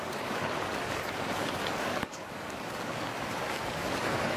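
Hail falling hard with rain: a dense, steady hiss of pelting ice pellets, with fine scattered ticks of individual hits. One sharp click about two seconds in.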